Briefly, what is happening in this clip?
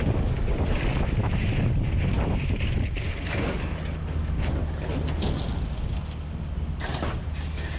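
A steady, low engine drone, with wind buffeting the microphone and scattered knocks and rustles of handling and footsteps.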